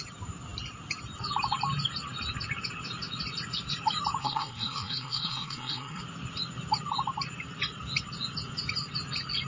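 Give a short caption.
Wild birds and insects calling together.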